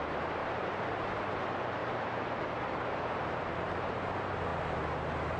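CB radio receiving an open transmission with no voice: a steady rush of hiss cut off above about 4 kHz, over a faint low hum.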